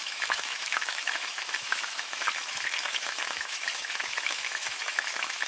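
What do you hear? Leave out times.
Food frying in hot oil in a wok: a dense, crackling sizzle.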